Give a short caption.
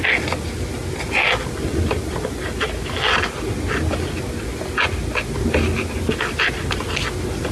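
A kitten playing with a cable on a laminate floor: irregular light clicks, taps and short scratchy scrapes as it bats and mouths the cable and its claws and body move on the floor.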